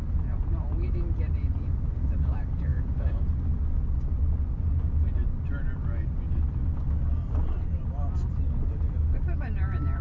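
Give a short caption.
Steady low rumble of a car's engine and tyres, heard from inside while driving slowly.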